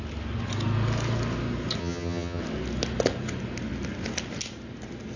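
Paper and plastic wrapping rustling and crinkling as hands pull it off a potted plant, with scattered small crackles and clicks.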